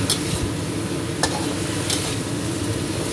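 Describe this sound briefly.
Spatula scraping and clanking against a wok while stir-frying vegetables over a steady sizzle.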